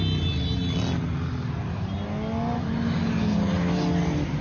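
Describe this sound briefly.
Motorcycles of mixed types, sport bikes and cruisers, riding past one after another, their engines running continuously.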